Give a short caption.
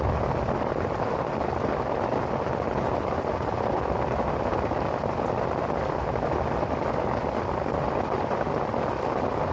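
Steady heavy rain falling on a tent, an even hiss throughout.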